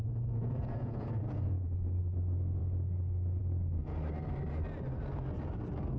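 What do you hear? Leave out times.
Inside a moving car's cabin.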